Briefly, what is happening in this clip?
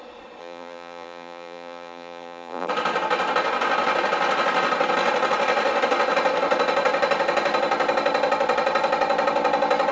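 Carbide insert face mill on a Bridgeport milling machine taking a facing pass across a steel block.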